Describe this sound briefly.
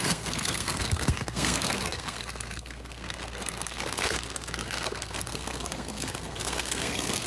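Plastic shopping bags and cellophane candy packages crinkling and rustling as they are handled and packed, in irregular swells.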